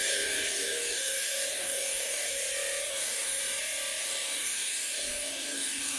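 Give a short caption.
Marble-cutting machine running at the factory, a loud, steady grinding hiss with a faint hum beneath it.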